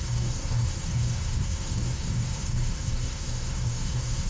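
Steady low electrical hum with a constant hiss over it; no distinct sounds stand out.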